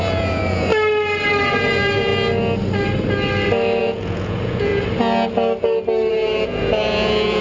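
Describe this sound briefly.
Truck air horns honking in repeated blasts of varying length as tractor-trailers pass, over diesel engine rumble.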